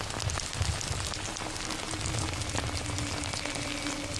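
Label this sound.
crackling noise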